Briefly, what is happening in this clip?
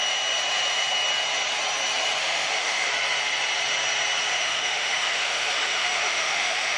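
Hot-air brush (a hair dryer with a round bristle brush head) blowing steadily as it is drawn through long hair: a continuous rush of air with a thin, steady high whine from its motor.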